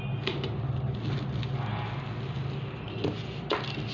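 Cardboard printer-box flaps and packing being handled and folded back: rustling with a few sharp knocks, half a second in and near the end, over a steady low hum.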